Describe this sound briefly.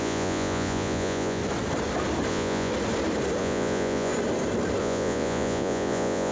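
Freight cars of a long mixed freight train rolling past: a steady, loud rolling noise of steel wheels on the rails, with the clatter of the cars.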